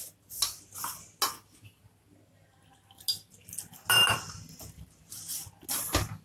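Hands kneading wheat-flour dough in a stainless steel bowl: short rubbing and scraping strokes against the steel, then a loud clang of the bowl that rings on about three and a half seconds in, and another knock near the end.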